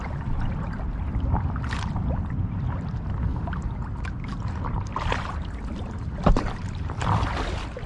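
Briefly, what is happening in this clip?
Water splashing and trickling around a stand-up paddleboard as it is paddled, with irregular splashes over a steady wash of water.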